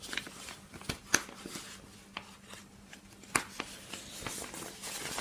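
Handling noises from an inflatable camping mat: scattered sharp clicks of its plastic valve cap being worked and pressed into the valve, then the nylon fabric rustling as the mat is lifted near the end.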